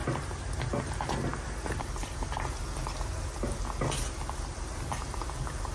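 Thick jareesh (crushed-wheat porridge) in a steel pot being stirred with a wooden spoon: irregular wet plops and pops, several a second, as the thick mass bubbles and is worked.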